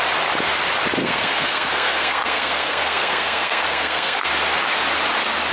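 Steady hiss of sea water washing along a rocky shore. A couple of soft knocks come about half a second in, and a few brief high chirps follow later.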